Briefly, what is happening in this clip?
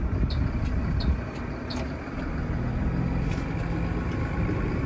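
BharatBenz 4228R truck's six-cylinder diesel engine running steadily as the truck drives off at low speed.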